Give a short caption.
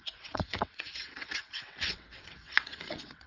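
Handling noise from fingers rubbing and tapping on the recording phone: irregular knocks, taps and scrapes.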